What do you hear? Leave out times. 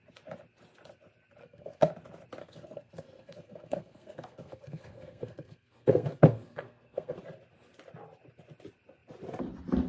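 Plastic bucket being handled and turned over: irregular knocks, taps and light scrapes of hard plastic.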